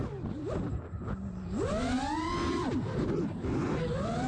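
Brushless motors and 5-inch three-blade propellers of an Eachine Wizard X220 FPV racing quadcopter, recorded on board: the whine drops low and rough as the throttle is cut, climbs sharply about one and a half seconds in, holds, falls away, then climbs again near the end.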